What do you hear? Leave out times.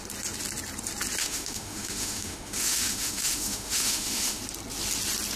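Packaging being unwrapped by hand: a torn-open cardboard box, a plastic courier bag and bubble wrap crinkling, rustling and tearing, with bubble wrap being cut open with scissors. Irregular crackles throughout.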